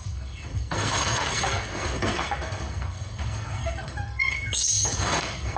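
A baby monkey's short, high squeak rising sharply in pitch about four and a half seconds in, amid rustling and handling noise.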